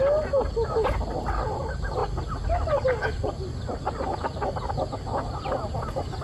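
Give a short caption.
Chickens clucking, a string of short calls throughout, with scattered sharp taps among them.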